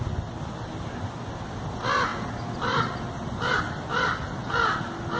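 A crow cawing six times in a steady series, starting about two seconds in, about one caw every two-thirds of a second.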